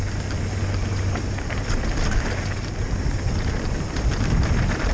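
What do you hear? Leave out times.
Mountain bike descending a dirt singletrack at speed: tyres rolling and crunching over dirt and gravel with constant small rattles and clicks from the bike over bumps, under a heavy rumble of wind on the microphone.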